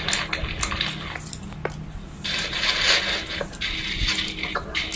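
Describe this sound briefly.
Scattered clicks and rustling from someone eating fried chicken with his hands.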